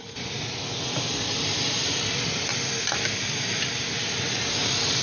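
Marinated chicken sizzling as pieces are laid with metal tongs on the hot grate of a Yoder grill over direct fire. The sizzle swells about half a second in, and a few sharp clicks of the tongs against the grate come through.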